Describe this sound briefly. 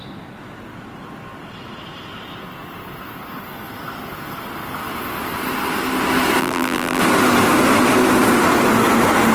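Keihan 8000 series limited express electric train passing through the station at speed.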